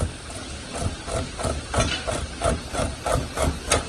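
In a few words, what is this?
fish scaler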